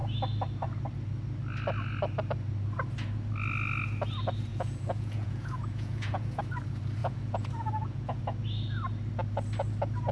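Young chickens clucking and giving short squawks in a small coop, a hen just put in with two young roosters. The calls come in scattered bursts, some falling in pitch, over a steady low hum.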